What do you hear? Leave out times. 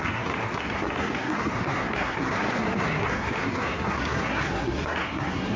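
A crowd applauding, many hands clapping densely at a steady level.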